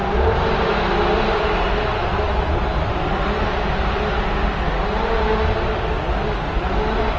Sudeikių sen., Lithuania, woodcutters
mechanical woodcutters chorus in the forest's ambience
Voverynė, Lithuania